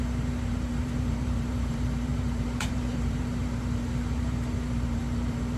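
Steady low room hum and hiss with one sharp click a little before the middle, fitting the cap of a plastic squeeze bottle of sauce being snapped open before pouring.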